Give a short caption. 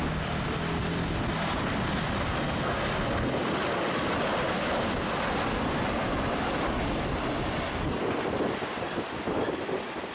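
Boeing 737-800's CFM56 jet engines on landing approach: a steady, loud jet roar with a high fan whine that falls in pitch as the airliner passes low and touches down. Wind buffets the microphone.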